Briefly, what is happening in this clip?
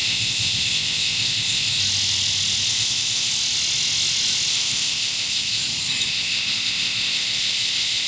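Steady, high-pitched evening chorus of insects such as crickets, chirring without a break.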